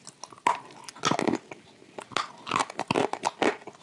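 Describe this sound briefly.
Close-up chewing of crunchy Turkistan tiles with cream.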